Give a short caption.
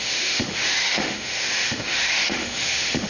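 Hand-operated floor pump inflating a latex balloon.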